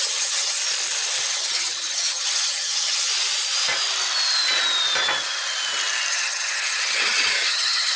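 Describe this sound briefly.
Hand-held angle grinder with an abrasive disc grinding the sharp corners of a steel drawbar bracket round.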